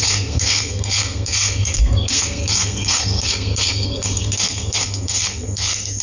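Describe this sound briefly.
A vegetable peeler scraping the skin off a raw potato in quick, repeated strokes, over a low steady hum.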